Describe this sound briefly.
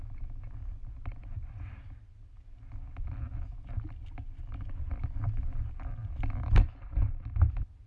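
Muffled rumbling, rubbing and occasional sharp knocks from a head-mounted action camera in its housing as the wearer climbs an obstacle wall, with a steady hum underneath.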